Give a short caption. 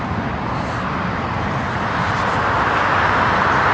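Road traffic noise.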